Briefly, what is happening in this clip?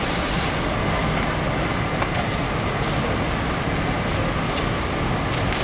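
Fire engines running steadily at the scene with a low engine drone and a faint steady whine, as their pumps feed the water jets; onlookers' voices murmur underneath.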